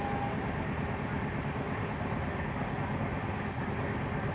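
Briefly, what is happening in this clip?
WDP4D diesel locomotive's horn blowing a series of long blasts.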